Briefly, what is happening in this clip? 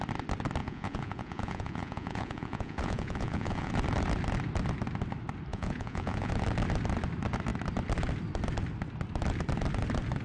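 Loud, continuous barrage of aerial firework shells bursting and crackling in rapid succession: the finale of a fireworks display.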